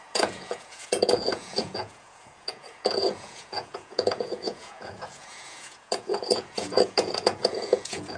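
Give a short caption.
Irregular clicks, knocks and rubbing from a gloved hand working against a porcelain toilet tank and its braided steel supply line, with a few sharper knocks among them.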